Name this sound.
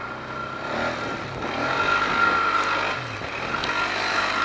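ATV engine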